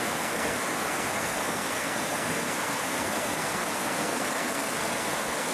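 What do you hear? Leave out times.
Muddy floodwater rushing in a fast torrent, a steady, even rushing noise.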